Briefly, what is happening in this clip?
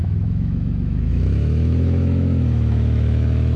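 Toyota Tacoma pickup's engine revving hard and held at high revs while the truck drifts sideways through snow. The revs dip briefly, climb again.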